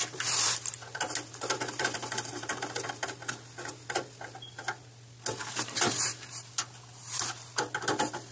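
Irregular small clicks and scrapes of a screwdriver working the screw terminals on a furnace control board as thermostat wires are fastened in, with wires and gloved hands handling near the microphone. A steady low hum runs underneath.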